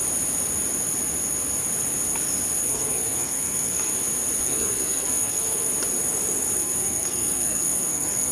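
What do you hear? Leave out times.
A steady insect chorus: an unbroken high-pitched drone on two even tones.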